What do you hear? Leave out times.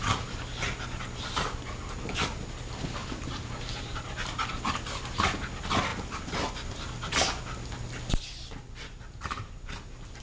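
Two Labrador retrievers play-wrestling: panting.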